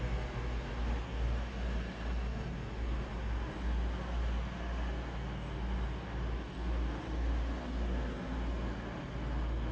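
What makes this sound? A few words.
train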